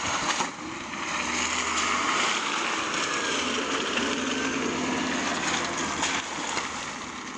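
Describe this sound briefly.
Ford F-150 Tremor pickup driving off-road on dirt and mud tracks: engine and tyre noise with wind on the microphone. The sound changes abruptly several times.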